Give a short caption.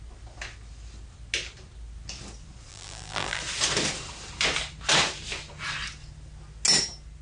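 Hand work on an ATV engine that is not running: irregular metal clicks, taps and light rattles of tools and parts, with a few louder scrapes.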